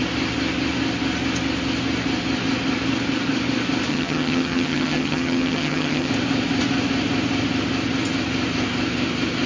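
A steady mechanical hum, like an appliance motor or fan running, with a few faint clicks.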